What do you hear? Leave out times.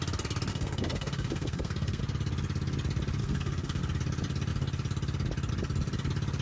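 The engine of a small outrigger fishing boat running steadily under way, a loud, even engine note.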